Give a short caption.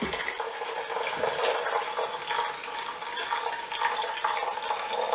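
Water running from a samovar's tap into a glass teapot to brew tea.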